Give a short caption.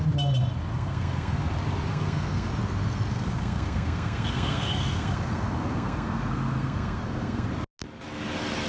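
Night street traffic with steady road noise and vehicle engines passing, one sliding down in pitch, over voices in a crowd.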